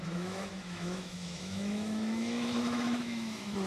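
BMW 3 Series Compact rally car engine pulling past under power. Its note climbs about halfway through, holds, then drops away near the end.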